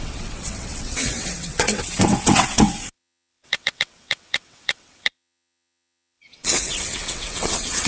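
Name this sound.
hand saw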